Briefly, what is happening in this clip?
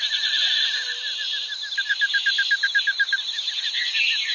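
Outdoor animal chorus.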